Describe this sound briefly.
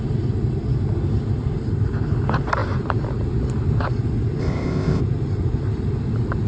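Steady low rumble of a car on the move, heard from inside the cabin.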